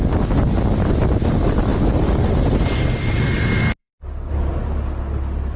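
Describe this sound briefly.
Boat motor running under way, with water rushing past the hull and wind buffeting the microphone.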